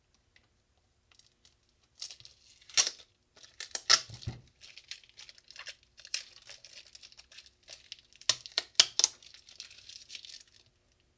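Plastic wrapping and tape on a battery pack crinkling and tearing as they are pulled off by hand. It starts about two seconds in and goes in bursts of crackling with several sharp, loud cracks, a last one near the end.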